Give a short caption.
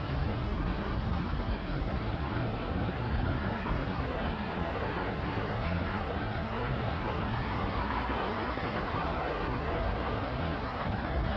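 Pacific Ocean surf breaking steadily on a wide sandy beach, a continuous wash of waves, with wind buffeting the microphone.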